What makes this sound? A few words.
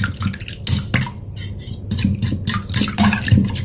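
fork whisking eggs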